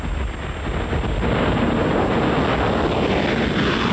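Jet noise of a Boeing 747 climbing out low overhead after takeoff. A rushing roar grows louder about one and a half seconds in, and the engines' whine falls slowly in pitch as the aircraft passes.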